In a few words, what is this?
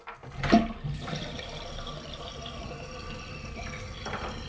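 sink drain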